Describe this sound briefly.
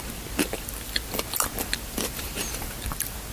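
A pickle being bitten and chewed: crunching bites with wet mouth clicks between them.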